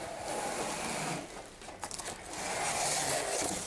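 Cardboard scraping against cardboard as an inner box is slid out of a cookware set's outer carton, in two long scrapes.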